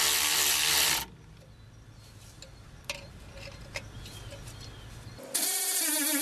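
Milwaukee cordless electric ratchet running, chasing the threads in the bolt holes of a truck's pinion yoke. It runs for about a second and stops, leaving a few light clicks. It starts again near the end, its whine wavering as it bites.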